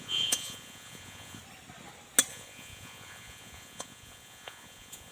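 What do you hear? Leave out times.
A spatula knocking and clinking against a metal karahi while turning biscuits frying in oil. There are a handful of sharp clinks.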